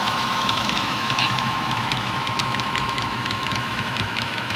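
HO-scale model diesel locomotives running slowly on track: a faint steady rumble and hiss with scattered small clicks from the wheels and a steady high whine.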